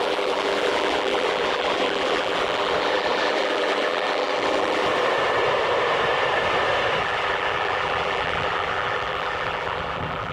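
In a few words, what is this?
steam locomotive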